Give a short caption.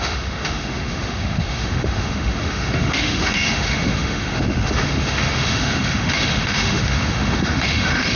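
Freight train of boxcars and a centerbeam flatcar rolling past close by.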